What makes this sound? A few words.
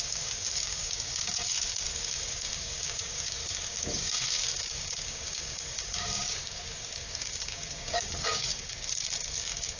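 frying pan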